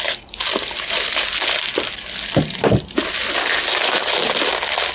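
Bubble wrap crinkling and rustling as it is pulled open and worked off a boxed plastic container, with many sharp little crackles.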